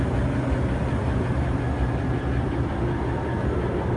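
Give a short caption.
Large 1995 Poreba heavy-duty engine lathe running under power.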